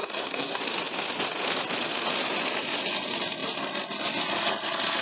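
A double-function Diwali firecracker (fountain plus ground spinner) burning, with a dense, steady hissing crackle of spraying sparks.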